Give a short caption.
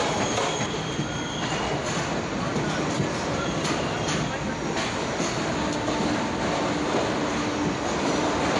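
Passenger train running along the track, heard from aboard: steady wheel and coach rumble with clacks over rail joints.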